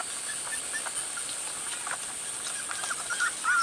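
Corgi puppies giving short, high squeaky whimpers, scattered at first and coming thicker about three seconds in, over a steady high hiss.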